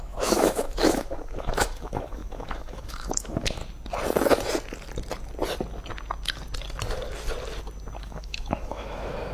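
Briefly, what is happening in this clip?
Close-miked eating: slurping instant noodles and chewing with the mouth, giving many irregular short wet mouth noises and longer sucking slurps.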